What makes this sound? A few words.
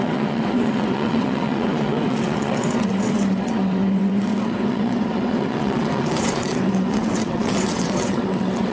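bus engine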